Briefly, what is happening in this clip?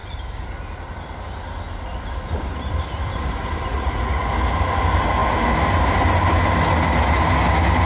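Class 66 diesel-electric freight locomotive.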